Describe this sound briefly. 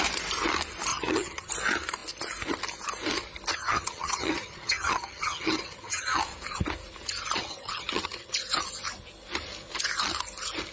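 Freezer frost being bitten and chewed close to the microphone: a steady, irregular run of crunches.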